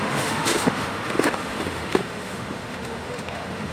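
Footsteps on pavement, several steps in the first two seconds, then a faint steady background hum.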